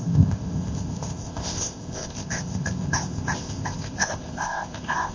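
Boxer puppies play-fighting, giving many short high-pitched yips and whines from about two seconds in, coming thickest near the end, over a low steady hum. A single knock sounds about half a second in.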